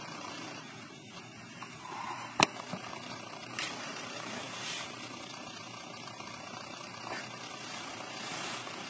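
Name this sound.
click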